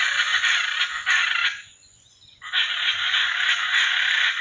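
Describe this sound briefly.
Loud, harsh animal calls in two bouts.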